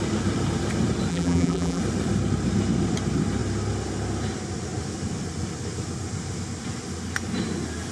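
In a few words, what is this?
background rumble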